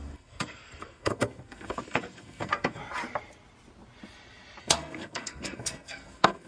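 Irregular clicks, scrapes and rustles of electrical cables being handled and pulled through a bundle of wiring and plastic loom, with a quieter stretch in the middle.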